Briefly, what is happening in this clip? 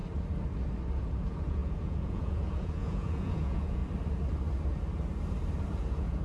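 Mercedes-Benz 1626 NG coach driving at speed on a highway, with a steady engine drone and road noise heard from the cab.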